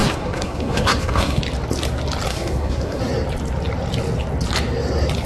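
Hands rubbing wet chili seasoning paste into salted napa cabbage leaves for kimchi: faint soft squelching with a few scattered small clicks.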